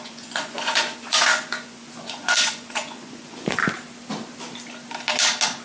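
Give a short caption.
Stainless-steel travel mug being handled and turned over.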